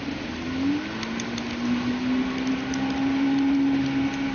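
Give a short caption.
Steady rush of a mountain river, with sharp crackles from a wood campfire.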